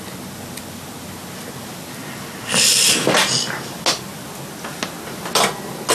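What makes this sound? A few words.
breathing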